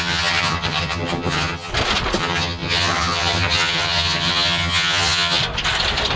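Metallic clinking and rattling of a belt of linked machine-gun cartridges being pulled from an ammunition can and handled, as many quick irregular clicks over a steady low rumble.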